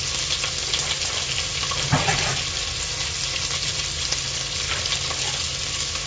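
Oil sizzling steadily in a frying pan on the stove, with a short knock from a utensil about two seconds in.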